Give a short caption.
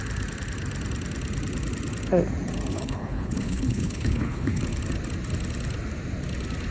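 Steady outdoor background noise.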